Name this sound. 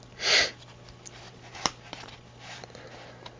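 card pack wrapper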